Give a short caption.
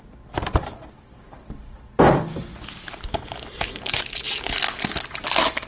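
Plastic shrink wrap crinkling and tearing as it is stripped off a cardboard trading-card box and the box is opened, in irregular bursts with sharp snaps and short pauses.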